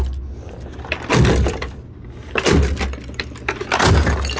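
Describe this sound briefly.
Repeated sledgehammer blows smashing an old plastic coffee maker on wooden floorboards.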